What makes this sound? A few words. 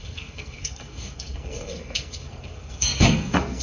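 cutlery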